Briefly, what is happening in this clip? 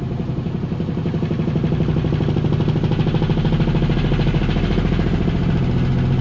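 Samsung front-loading washing machine spinning its drum at speed with an unbalanced load in service-mode spin test, a loud steady running hum with a fast rattle from the drum.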